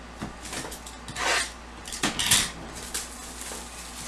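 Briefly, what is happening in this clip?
Plastic shrink wrap being slit with a blade and torn off a sealed trading-card box.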